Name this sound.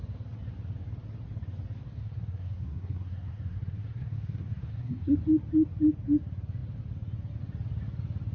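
coucal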